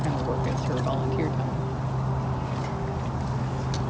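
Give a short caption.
A tiger eating meat from feeding tongs through a wire cage: scattered clicks and light knocks as it licks and takes the meat, over a steady low hum.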